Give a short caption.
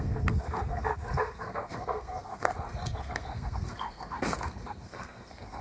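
A dog panting steadily while walking, with scattered crunching footsteps on a dry, leaf-covered path.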